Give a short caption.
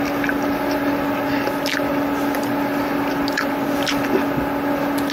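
A person biting and chewing a meat stick: faint, scattered mouth clicks and smacks over a steady low hum.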